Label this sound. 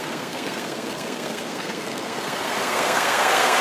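river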